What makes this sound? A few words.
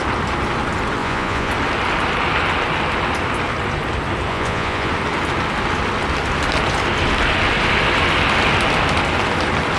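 background noise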